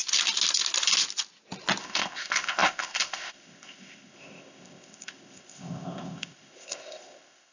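A clear stamp being peeled off its plastic carrier sheet and the plastic stamp case handled: a quick run of crackles and clicks lasting about three and a half seconds.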